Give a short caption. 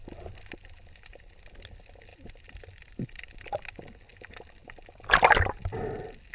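Water rushing and sloshing around a camera underwater as a diver swims along a reef, with a low rumble and scattered short rushes.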